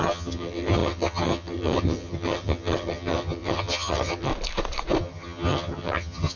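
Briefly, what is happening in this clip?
Biting and chewing frozen ice coated in matcha powder: a dense run of irregular crunches, with one brighter, hissing crunch late on.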